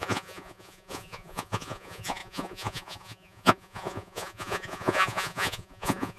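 Seat belt webbing and plastic retractor and trim parts being handled: scattered light clicks and rustles, the sharpest click about three and a half seconds in.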